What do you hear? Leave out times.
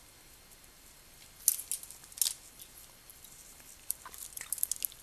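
Close-up hand-eating sounds: sharp crackly clicks and smacks of chewing.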